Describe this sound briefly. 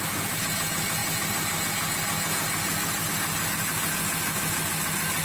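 Front-loading washing machine in its spin cycle: the steady hum of the motor and turning drum, running smoothly without fault.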